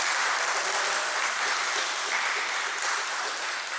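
Applause, a dense patter of hand clapping that fades toward the end.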